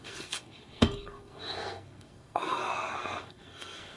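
A homemade dumbbell of two steel brake rotors on a steel pipe clanks once against the workbench with a short metallic ring, about a second in. Near the end comes a single hard exhale of breath, lasting about a second.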